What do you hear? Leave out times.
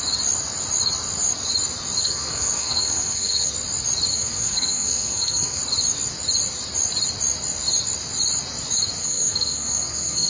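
A steady, high-pitched chorus of chirping insects with a fast, even pulse.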